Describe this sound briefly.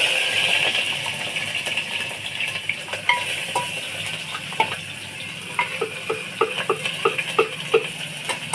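Chopped onion dropped into hot oil in an aluminium pressure cooker, hissing loudly at once and sizzling steadily as it fades.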